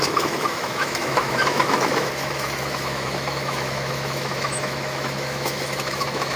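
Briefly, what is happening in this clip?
Small Komatsu bulldozer's diesel engine running steadily under work, with a fast mechanical rattle.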